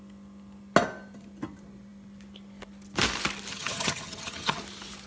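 A single sharp metallic clink with a short ring about a second in, as the gold-toned metal handi and its lid are handled, followed from about three seconds in by rustling and crinkling of packaging in a cardboard box. A faint steady hum runs underneath.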